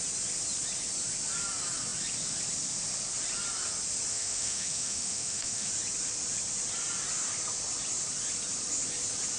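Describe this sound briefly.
A steady high-pitched drone of insects, with short bird calls scattered throughout, among them crows cawing.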